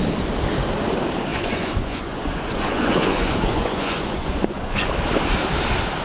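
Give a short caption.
Ocean surf washing with wind buffeting the microphone.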